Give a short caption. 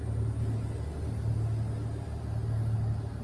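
Wright Eclipse SchoolRun bus driving along, heard from the rear seats inside the cabin.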